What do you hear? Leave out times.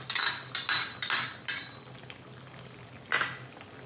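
A flat steel spatula stirring and scraping a thin pea-and-mushroom gravy in a metal kadai. It makes an irregular run of short strokes, some with a brief metallic ring where the spatula strikes the pan.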